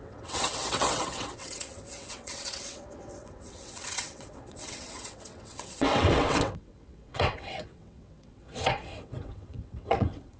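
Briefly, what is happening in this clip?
Food-prep handling noises.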